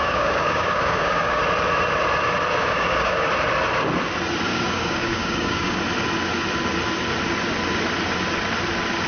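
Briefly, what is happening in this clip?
Yarn warping machinery running steadily, a continuous mechanical hum and hiss.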